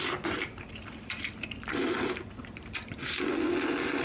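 A person slurping pasta noodles off a fork and chewing, in three short noisy bursts: one at the start, one about two seconds in, and a longer one near the end.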